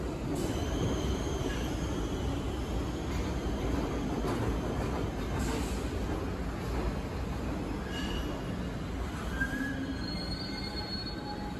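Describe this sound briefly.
New York City subway train pulling into an underground station.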